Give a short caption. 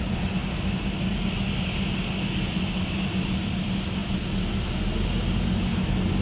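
A car driving at a steady pace: continuous road and tyre noise with a low engine hum, unchanging throughout.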